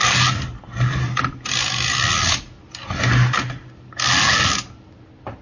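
Mechanism of a Toshiba BW-3112 kanji typewriter worked by hand: five short rasping, ratcheting strokes of metal parts moving against each other, then quieter near the end.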